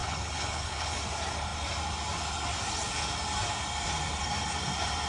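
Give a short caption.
Ivatt Class 2MT steam locomotive No. 46447 and its coaches running slowly into the station, a steady rail sound with some high held tones, growing slightly louder as the train draws nearer.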